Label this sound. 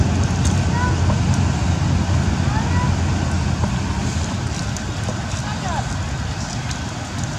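vehicle engine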